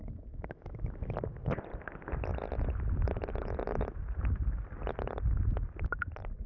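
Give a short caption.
Muffled underwater sloshing and gurgling of river water around a submerged camera.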